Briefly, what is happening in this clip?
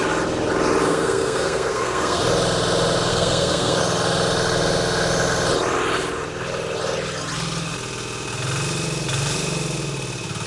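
196cc air-cooled single-cylinder diesel engine running steadily at about half throttle on vegetable oil as its fuel, loud, and running well on it.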